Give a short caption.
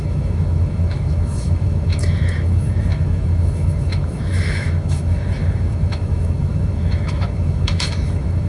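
A steady low hum, with faint scattered soft rubbing and tapping sounds of fingers working pressed eyeshadow onto bare skin.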